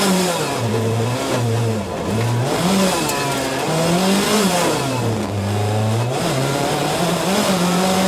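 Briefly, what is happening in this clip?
Rally car engine heard from inside the cockpit, running hard.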